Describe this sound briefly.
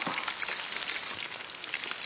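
Battered chicken drumsticks deep-frying in a wok of hot oil.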